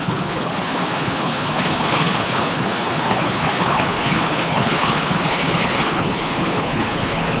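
Water rushing out of a lake-flooding inlet and spouting up through a pile of rocks: a steady, loud rush.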